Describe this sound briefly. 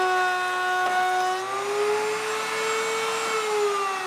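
Table-mounted router starting with a rising whine and running at speed while a wooden bar is fed past its profile bit.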